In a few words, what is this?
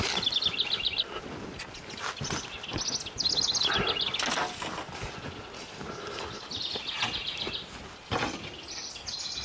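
bird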